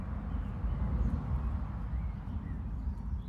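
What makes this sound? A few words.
birds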